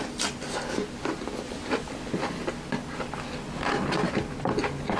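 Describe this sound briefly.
Eating sounds: chewing, with wooden chopsticks clicking and tapping against a foam takeout box.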